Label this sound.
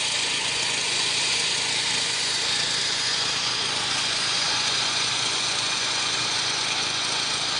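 train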